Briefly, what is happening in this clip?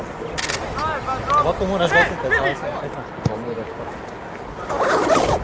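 Voices calling and shouting across an outdoor football pitch during play, with a few sharp knocks of the ball being kicked.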